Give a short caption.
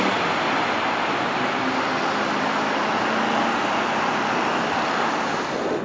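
Electric train passing at speed on the main line.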